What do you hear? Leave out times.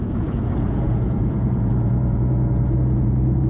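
Mercedes-Benz Citaro facelift city bus engine idling while stationary at a stop: a steady low hum.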